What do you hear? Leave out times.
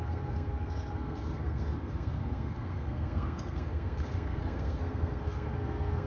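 Blackland Dart double-edge safety razor scraping through lathered stubble in many short strokes, over a steady low hum.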